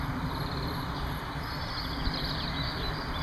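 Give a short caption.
Birds chirping and calling on and off over a steady low rumble of wind on the microphone.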